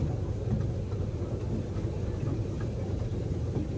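Amusement-park toy train running, heard on board as a steady low rumble.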